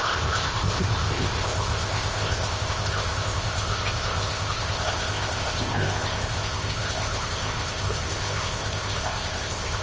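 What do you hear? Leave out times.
Koi pond water trickling steadily over a low hum. A few sharp splashes and slurps come from koi feeding at the surface.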